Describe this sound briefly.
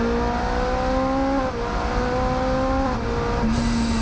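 Supercharged Lotus Exige's engine at full throttle, heard from inside the cockpit: the pitch climbs as it revs out and drops sharply at each upshift.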